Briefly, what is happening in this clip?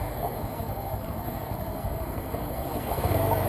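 Motorcycle engine running under way on a dirt road, rising and falling with the throttle.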